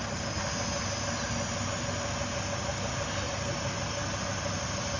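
Excavator engine running steadily, an even hum with no change in speed.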